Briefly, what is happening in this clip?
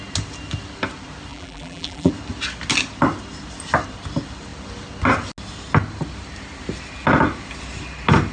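Wooden rolling pin and hands working soft bread dough on a silicone pastry mat: irregular soft taps and knocks.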